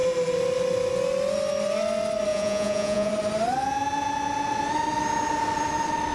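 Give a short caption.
Sunnysky 2300 kV brushless motors spinning 5-inch three-blade props on a 3S FPV quadcopter: a steady whine whose pitch wavers with the throttle.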